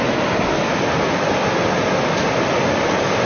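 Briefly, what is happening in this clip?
Steady rush of river water.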